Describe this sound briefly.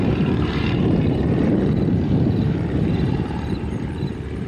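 A Piper PA-28 Cherokee Archer's four-cylinder Lycoming engine and propeller at takeoff power as the plane climbs out past and away.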